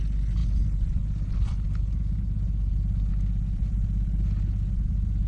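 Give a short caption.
Wind buffeting the microphone: a loud, steady low rumble, with a few faint clicks scattered through it.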